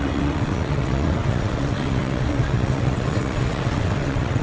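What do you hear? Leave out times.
Steady city street traffic: cars passing with a low rumble.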